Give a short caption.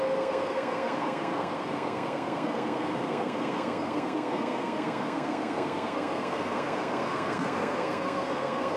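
Fukuoka City Subway 1000N-series train running, heard from inside the car: a steady rumble of wheels and running gear with a faint whine.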